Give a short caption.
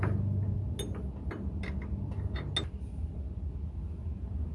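Hand tools working on a brake hose fitting under a car: small metallic clicks and clinks of a wrench on the fitting.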